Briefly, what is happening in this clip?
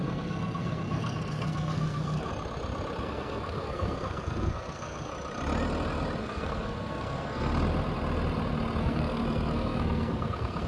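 Diesel engine of a JCB 3DX backhoe loader running under load as it carries a concrete culvert pipe slung from its front bucket, with a steady whine over the engine rumble.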